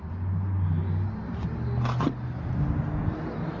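Steady low hum of a motor vehicle engine running, with a brief higher sound about two seconds in.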